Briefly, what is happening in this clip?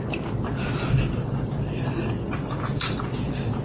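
Chewing a mouthful of fried onion ring with the mouth closed: faint steady chewing with a few short, sharp crunching clicks.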